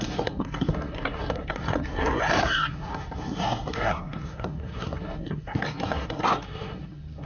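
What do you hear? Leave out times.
English springer spaniel mother panting heavily while licking her newborn puppy, with irregular wet licking and smacking sounds.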